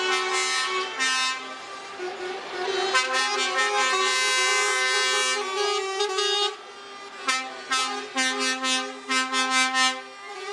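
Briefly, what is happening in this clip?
Lorry air horns sounding almost continuously from a passing truck convoy. Several horns of different pitches overlap in long blasts and quick repeated toots, with a few short gaps.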